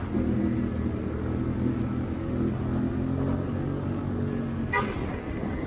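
Motorcycle engine running at steady low revs in city traffic, with one short vehicle horn beep about four and a half seconds in.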